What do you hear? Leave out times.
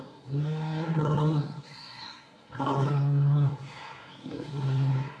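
A lion roaring bout.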